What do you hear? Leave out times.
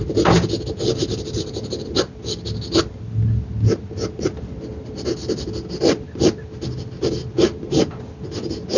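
Graphite pencil scratching faintly on drawing paper in many quick, short, irregular strokes, laying in feathery hair texture.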